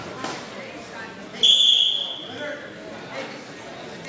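A referee's whistle blown once, a single shrill blast about one and a half seconds in, stopping the wrestling bout. Crowd voices chatter underneath.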